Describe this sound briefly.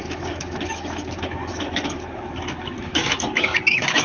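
Komatsu PC71 excavator's diesel engine running steadily.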